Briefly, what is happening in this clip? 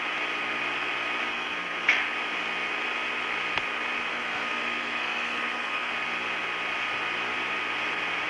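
Steady hum and hiss with a few steady tones in it, broken by about five brief faint clicks.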